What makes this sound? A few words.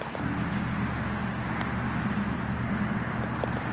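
golf club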